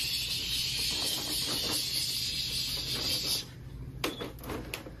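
A loud, unpitched hiss lasting about four seconds that cuts off suddenly, followed by a few short clicks and knocks.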